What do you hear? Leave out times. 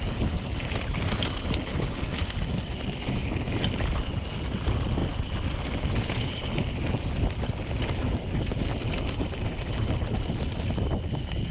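Wind buffeting the microphone on a mountain bike's handlebars during a fast descent, over the rumble of tyres on a gravel road and occasional rattles of the bike.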